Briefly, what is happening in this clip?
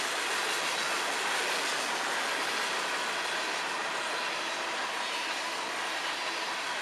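Freight cars of a Florida East Coast Railway train rolling steadily past: continuous rumble and clickety-clack of steel wheels on the rails, with a thin steady high tone running over it.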